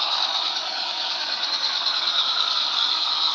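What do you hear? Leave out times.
Sound decoder and speaker in a model Irish 121 class diesel locomotive.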